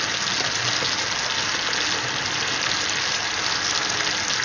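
Cream sauce with diced ham bubbling in a frying pan, a steady, quiet sizzle at the boil.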